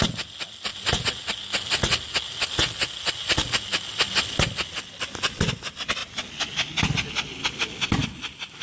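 Stage-pyrotechnic strobe charges going off while they burn: sharp pops roughly once a second, slightly uneven, with smaller crackles between them, over a steady hiss from the burning composition.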